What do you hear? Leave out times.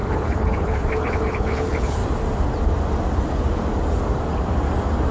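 Steady low rumbling outdoor noise.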